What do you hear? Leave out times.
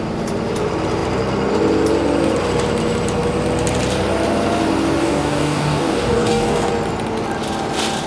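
Alexander Dennis Enviro400 double-decker bus running along the road, heard from inside the passenger saloon.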